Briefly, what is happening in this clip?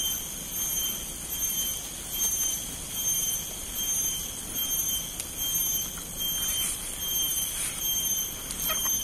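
Insects chirring steadily, a faint, rapidly pulsing high-pitched tone. A few soft clicks and rustles come from hands working the snare's wire and bamboo.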